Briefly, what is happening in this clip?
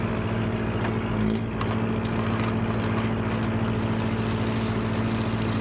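A boat's engine running steadily with a low hum, under the hiss and splash of a garden hose spraying water onto a plankton net and into a bucket.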